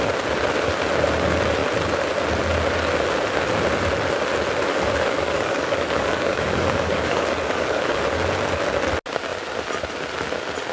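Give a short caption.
Steady rain falling, an even hiss.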